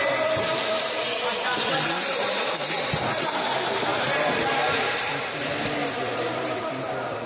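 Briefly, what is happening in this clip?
Indoor futsal play echoing in a large hall: shoes squeaking on the court, the ball struck a few times, and players shouting.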